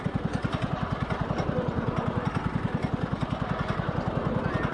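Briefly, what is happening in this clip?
Small engine running steadily at one speed close to the microphone, a fast, even putter with no revving.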